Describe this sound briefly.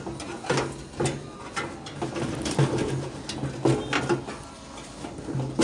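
Screws being worked out of a microwave oven's sheet-metal case: a scattered run of small metallic clicks and knocks.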